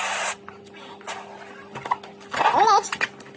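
A breath blown into a water-filled latex balloon: a short rush of air lasting under a second, followed by light rubbing and squeaking of the rubber as the balloon's neck is handled, with a brief rising-and-falling pitched sound about two and a half seconds in.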